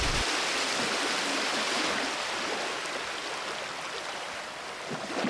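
Wind on the microphone: heavy low buffeting at first, dropping after a moment to a steady rushing hiss, with a few light knocks near the end.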